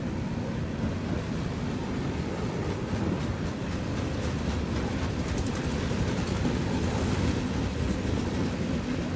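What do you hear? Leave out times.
Covered hoppers and tank cars of a CSX manifest freight train rolling steadily past, their wheels running along the rails.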